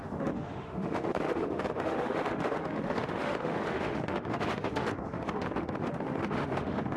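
Salvo of Grad (BM-21) multiple rocket launcher rockets firing: a continuous loud rushing roar packed with rapid sharp crackling reports, heavier from about a second in.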